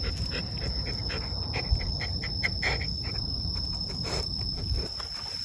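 A Shiba Inu sniffing hard at rain-damp ground, quick short sniffs several a second, which stop about four and a half seconds in. A steady high-pitched insect trill runs behind it.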